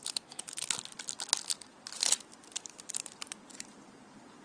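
Crinkly plastic wrapper being torn and peeled off a plastic surprise egg: a dense run of crackles for the first couple of seconds, loudest about two seconds in, then a few sparser crinkles.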